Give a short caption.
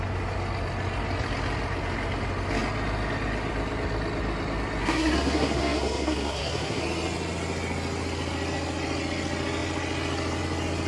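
Tractor engine running steadily as the loaded model tractor pulls through sand.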